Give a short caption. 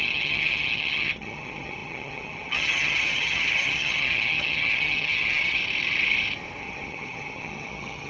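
Small electric motor and gearbox of an RC truck driving a wheel on the bench, powered through test leads.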